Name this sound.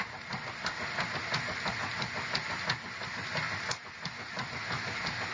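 washing machine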